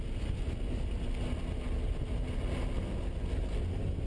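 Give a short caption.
BMW engine heard from inside the cabin at track speed, its revs rising and falling through the gears over steady wind and road noise.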